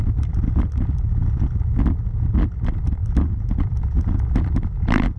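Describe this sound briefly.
Steady heavy rumble of a bike riding over a cobblestone road, with frequent irregular sharp clatters as the wheels and camera mount jolt on the cobbles.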